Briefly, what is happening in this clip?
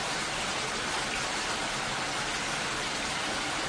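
Steady rain falling, an even hiss with no breaks or changes.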